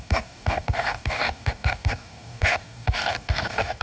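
Handwriting with a stylus on a tablet's glass screen: an uneven run of sharp taps mixed with a few short scratchy strokes.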